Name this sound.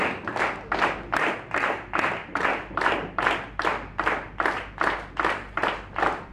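crowd clapping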